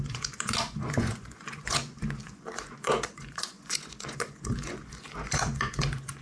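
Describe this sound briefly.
Hands squeezing and kneading a large mass of slime in a glass dish: a constant run of irregular wet squelches and sharp clicking pops.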